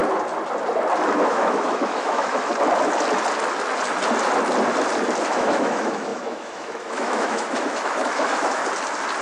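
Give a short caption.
Thunderstorm with heavy rain.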